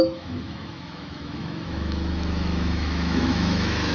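A phone notification chime rings once, sharp and short, as a new support-chat message arrives. From about one and a half seconds in, a low steady hum rises in the background.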